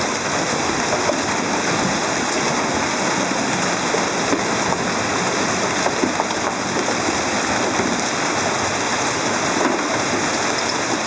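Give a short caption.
Heavy hailstorm: hailstones mixed with rain falling densely and steadily on the street, a continuous patter of many small impacts.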